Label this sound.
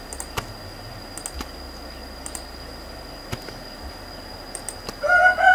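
rooster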